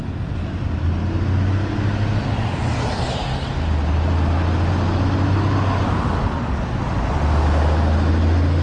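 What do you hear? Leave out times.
Loaded logging truck's diesel engine pulling hard as it comes up and passes, its engine note dropping and rising in steps through several gear changes.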